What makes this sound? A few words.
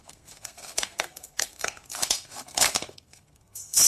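plastic bottle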